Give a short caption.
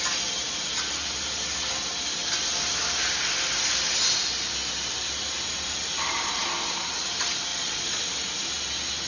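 Bonnell spring assembly machine running, lacing coil springs together: a steady hiss with scattered metallic clicks and clacks.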